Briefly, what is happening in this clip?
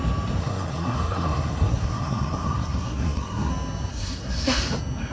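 R42 subway train running on the tracks: a steady heavy rumble of wheels and motors.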